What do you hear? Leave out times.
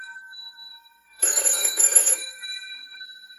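Bells of a 1960s GPO 706 rotary dial telephone ringing for an incoming call.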